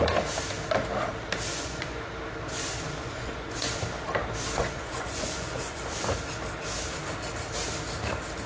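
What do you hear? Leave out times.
Toothbrush scrubbing a plastic power-drill housing in a basin of water: a continuous scratchy rubbing broken by frequent small knocks of plastic against plastic.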